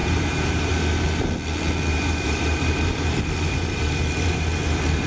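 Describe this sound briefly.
Caterpillar 12K motor grader's diesel engine running under load as its blade cuts and pushes dirt along a road shoulder: a steady low drone with a high whine on top.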